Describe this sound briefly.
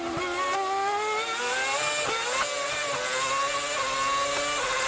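Formula 1 2.4-litre V8 racing engines running on track.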